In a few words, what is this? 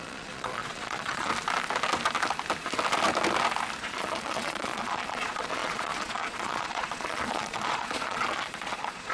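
sugar cubes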